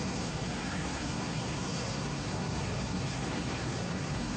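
Steady, even background noise of a machine-shop hall: machinery and ventilation hum with no distinct strokes or tones.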